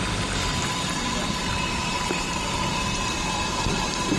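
Water running from a fish-cleaning-table tap and splashing onto the stainless-steel tabletop and a large flathead, a steady hiss with a faint steady tone underneath.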